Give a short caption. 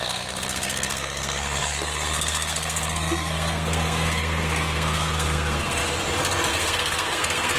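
Fishing boat's inboard diesel engine running with a low, steady drone.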